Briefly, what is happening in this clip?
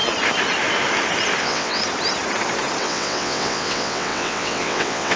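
Steady rush of a wide river flowing past.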